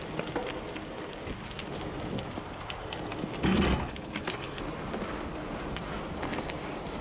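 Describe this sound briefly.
Bicycle tyres rolling over a rough gravel-and-dirt path.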